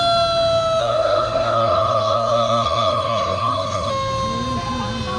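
Fire truck siren wound up briefly near the start, then slowly falling in pitch as it coasts down, over the low rumble of truck engines.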